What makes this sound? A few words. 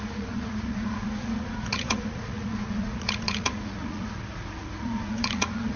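computer mouse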